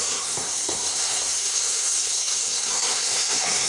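Tomato and potato sabzi sizzling as it fries in a kadhai over a wood fire, a steady hiss, with a light knock right at the start.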